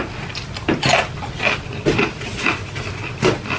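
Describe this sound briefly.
A person chewing and eating close to the microphone: scattered wet clicks and smacks over a low steady hum.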